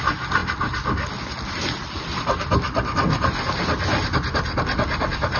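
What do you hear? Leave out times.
A coin scraping the coating off a paper scratch-off lottery ticket in rapid back-and-forth strokes, faint.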